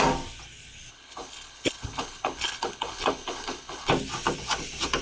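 Screwdriver turning out a CPU tower cooler's mounting screw: one sharp click just after the start, then a run of small irregular clicks and rubbing, two or three a second, from about a second in.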